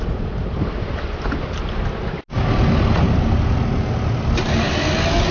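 Steady wind and water noise on a camera held at the water's surface. After a sudden break about two and a half seconds in, a louder low rumble with a faint steady motor hum.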